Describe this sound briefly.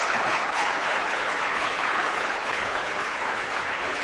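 Audience applauding after an orchestral performance.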